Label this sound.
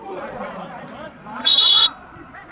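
whistle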